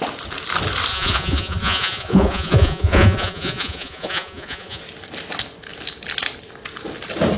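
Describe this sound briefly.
Plastic packaging crinkling and rustling as small slime kit sachets are pulled and worked open by hand, without scissors.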